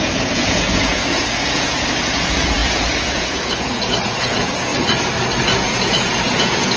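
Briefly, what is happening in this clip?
1929 Lionel standard gauge coal train running on tinplate track: a steady whirring of its electric motor and gears with wheels clattering on the rails.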